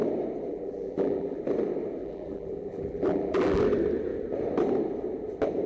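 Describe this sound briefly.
Padel rally.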